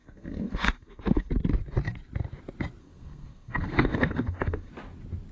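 Handling noise from a camera being picked up and carried around: irregular knocks, clicks and rubbing, in dense clusters at the start, in the middle and again about four seconds in.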